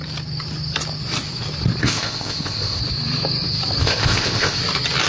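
An insect calling steadily on one high pitch throughout, with a couple of small clicks about one and a half seconds in and a short rustle near the end as a hand works the wet soil.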